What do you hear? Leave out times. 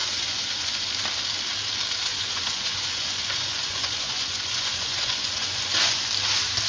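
Fried rice and fresh vegetables sizzling in a non-stick wok as they are stir-fried with a spatula.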